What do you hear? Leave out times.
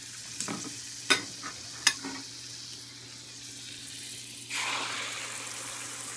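Butter sizzling in a small wok on a gas burner.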